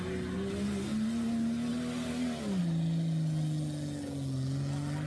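A car engine revving, its pitch stepping up and down: it climbs early, holds high for a couple of seconds, drops about two and a half seconds in, dips again and rises once more near the end.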